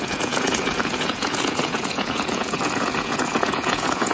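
Bitter orange peel boiling in thick sugar syrup in a stainless steel pan on low heat, near jam consistency: a steady crackle of many small bubbles.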